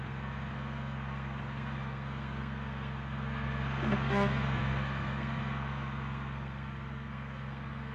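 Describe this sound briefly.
Bus engine running steadily as the bus drives: a low, even hum with road noise that slowly grows louder.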